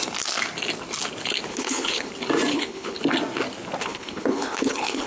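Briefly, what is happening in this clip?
Close-miked eating: repeated bites and chewing with crisp crunches and crackles, coming irregularly.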